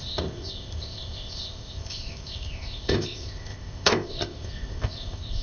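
A few sharp clicks from a ratchet wrench turning a bolt on a New Holland 474 mower's wobble box, sounding crunchy from dirt packed into the threads, as the mechanic suspects. Birds chirp throughout.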